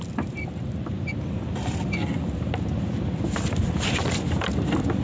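Steady low wind rumble on the microphone, with scattered light clicks and knocks from handling gear in a wooden boat. The knocks come more often in the last two seconds.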